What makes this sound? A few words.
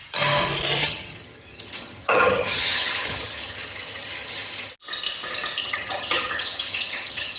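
frying food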